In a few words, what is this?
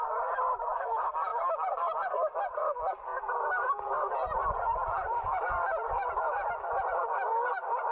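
goose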